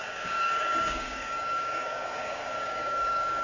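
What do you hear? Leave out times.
Embossing heat gun running steadily, a constant blowing rush with a high whine, as it heats embossing powder on a card until it melts.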